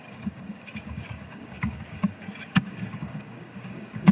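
Typing on a computer keyboard: scattered, irregular keystroke clicks, with a slightly louder one near the end.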